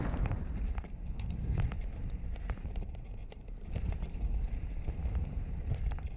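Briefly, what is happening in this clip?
Mountain bike riding fast down a dirt-and-gravel trail: wind rushing over the camera microphone, tyres rolling on loose stones and the bike rattling with many sharp clicks.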